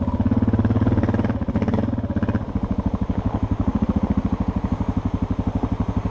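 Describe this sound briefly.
Dual-sport motorcycle engine running close to the microphone, its pitch rising and falling as the throttle is worked, with a few sharp knocks along the way.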